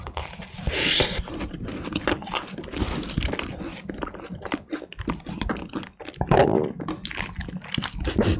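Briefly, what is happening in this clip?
Close-miked eating sounds: a run of sharp clicks, crackles and wet mouth noises, with a few longer hissy swells.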